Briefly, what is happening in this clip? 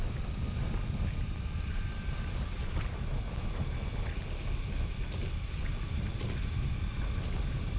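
Wind buffeting the microphone while riding a Lacroix DSS50+ electric skateboard.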